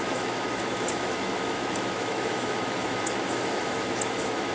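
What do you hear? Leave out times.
Steady whir of an electric fan or blower with a thin constant tone, and faint irregular ticks of a tool scraping black coating off a small circuit board part.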